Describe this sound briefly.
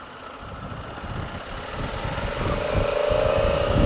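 Honda Africa Twin CRF1000L's parallel-twin engine running under way, heard through an action camera's microphone with gusty wind rumble.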